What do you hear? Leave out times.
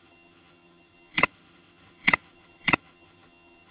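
Computer mouse clicks.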